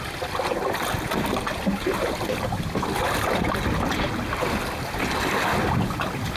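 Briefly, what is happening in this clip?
Wind buffeting the microphone over water lapping against a boat's hull, with scattered short clicks and knocks.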